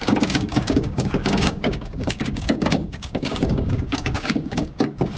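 A sheepshead flopping and thrashing on a boat deck: a rapid, irregular run of wet slaps and thumps.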